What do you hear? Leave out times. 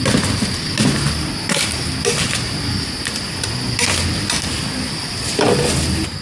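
Machete chopping purple sugar cane stalks.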